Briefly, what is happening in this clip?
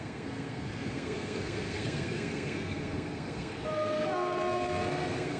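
EP07 electric locomotive pulling a passenger train past along the platform.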